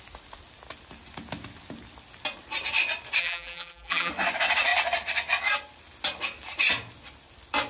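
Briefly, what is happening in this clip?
Metal spatula scraping across a steel flat-top griddle as it slides under and flips cheese crisps, in a series of irregular scrapes and clatters with faint sizzling between them.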